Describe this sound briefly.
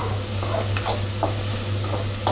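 Chopped vegetables sizzling in hot oil in a metal kadai while a spoon stirs them, scraping and knocking irregularly against the pan.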